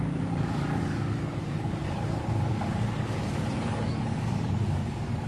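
A steady low engine hum, unchanging throughout.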